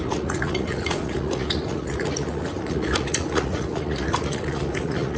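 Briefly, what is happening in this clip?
Close-miked eating sounds of goat meat on the bone in curry broth, eaten by hand: chewing and biting with many short, wet clicks.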